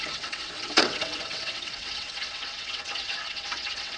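Hot peanut oil sizzling in a turkey fryer pot as oil runs off the freshly lifted fried turkey back into it. A single sharp click about a second in.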